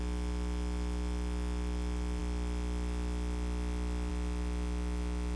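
Steady electrical mains hum: a low, unchanging hum with a stack of higher overtones, and no other sound.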